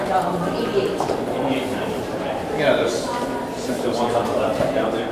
neoscenes: before Memorial
Memorial for Garrison Roots